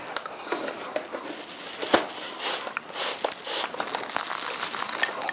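Soft crinkling and rustling with scattered small clicks, one sharper click about one and a half seconds in.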